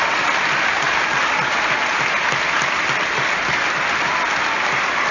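Large theatre audience applauding steadily: dense, even clapping from many hands.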